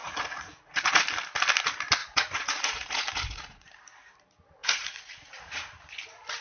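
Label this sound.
wafer wrapper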